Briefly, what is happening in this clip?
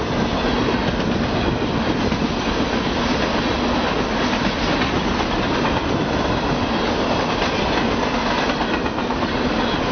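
Refrigerated boxcars of a fast freight train passing close by: a loud, steady rumble and clatter of steel wheels over the rail joints.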